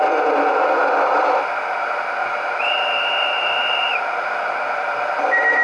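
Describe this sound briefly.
Model train sound decoder playing recorded City Airport Train sounds through its small onboard speaker.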